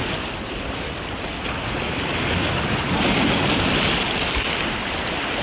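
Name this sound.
waves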